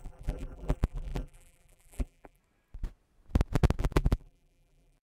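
Crackling clicks and pops picked up through a bone-conduction headset used as a microphone. A scatter of sharp clicks runs for about two and a half seconds, a few lone pops follow, then a fast cluster of clicks comes about three and a half seconds in, and it cuts off suddenly. The recordist takes these sounds for 'microwave hearing'.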